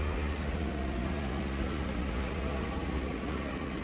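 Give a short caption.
JCB 3CX Eco backhoe loader's diesel engine running.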